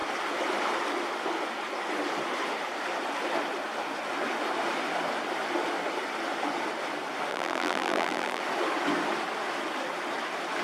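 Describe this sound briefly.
Steady, even rushing noise like running water, with no distinct events.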